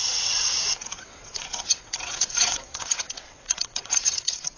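A steady hiss that stops abruptly about a second in, then irregular sharp metallic clicks and clacks of climbing gear such as carabiners and lanyard hardware being handled.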